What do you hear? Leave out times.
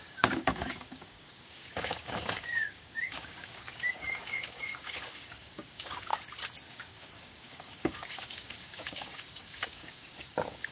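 Steady high-pitched insect chorus droning on two shrill notes, with scattered knocks, clatter and rustling of things being handled nearby.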